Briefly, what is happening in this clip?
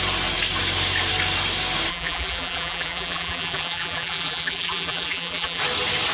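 Tap water running steadily into a bathroom sink, splashing over a wet cat as it is washed by hand.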